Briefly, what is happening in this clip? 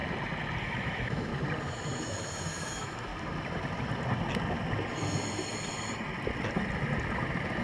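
Underwater sound of a scuba diver breathing through a regulator.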